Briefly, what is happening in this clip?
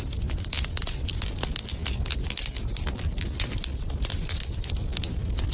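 Wood fire crackling in a fireplace.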